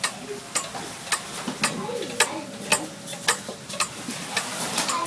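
Pendulum clock ticking steadily, about two even ticks a second.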